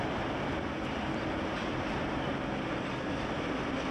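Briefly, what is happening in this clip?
Freight train rolling past close by: a locomotive's steady engine hum, with a long line of hopper wagons rumbling and clattering over the rail joints.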